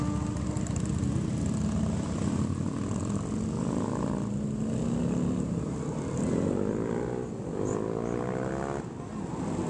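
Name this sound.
motorcycle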